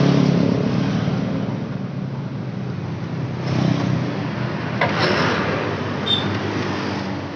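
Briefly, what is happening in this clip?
Hand tools clinking on motorcycle bolts: a spanner and socket being fitted and turned, with several sharp metallic clicks.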